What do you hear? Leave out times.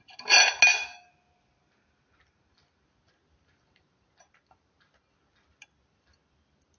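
Small white parrot pecking at crumbs on a china plate: scattered light taps of its beak on the ceramic.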